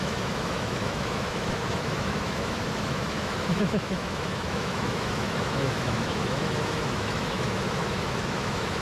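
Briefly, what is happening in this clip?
Steady rush of flowing river water.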